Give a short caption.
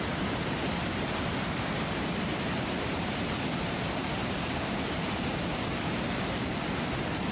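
Steady roar of water pouring over a dam and churning below it.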